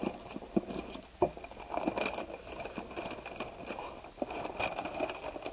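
Wrapping paper rustling and crinkling as it is carefully peeled off a boxed gift, with irregular small crackles and taps.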